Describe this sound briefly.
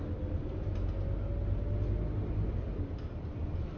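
Scania K230UB single-deck city bus under way, heard from inside the passenger cabin: a steady low rumble of its five-cylinder diesel engine and road noise.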